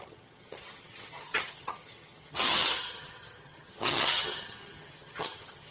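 A person breathing close to the microphone: two loud breaths about half a second each, near the middle, with a few light clicks around them.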